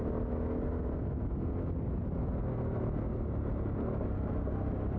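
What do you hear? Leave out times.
Harley-Davidson Sportster S's Revolution Max 1250 V-twin running through its stock exhaust at a fairly steady engine speed.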